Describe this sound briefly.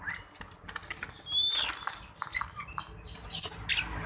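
Oriental magpie-robin fluttering its wings inside a wire cage, heard as a run of quick flaps and taps, with a few brief high rising chirps.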